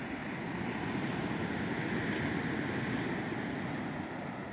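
Ocean surf breaking and washing up the beach: a steady rushing noise that swells a little in the middle and eases toward the end.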